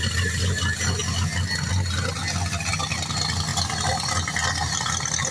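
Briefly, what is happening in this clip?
Stock car's race engine idling loudly through its side-exit exhaust, a steady low drone.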